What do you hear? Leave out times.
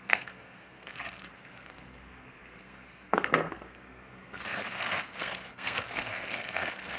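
A cardboard box and the plastic bag around a subwoofer being handled: scattered knocks and taps.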